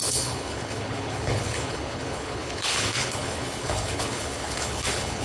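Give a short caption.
Utility knife slitting open a plastic bubble-wrap mailer: several short, sharp scrapes and rustles of the blade through the plastic.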